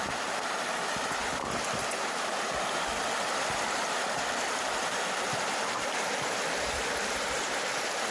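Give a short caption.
Shallow river riffle babbling and gurgling steadily over cobbles, with a few brief sharp ticks now and then.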